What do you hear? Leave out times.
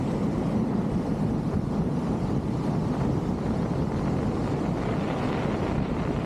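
Steady rush of wind across the camera's microphone from the airflow of a wingsuit in fast flight.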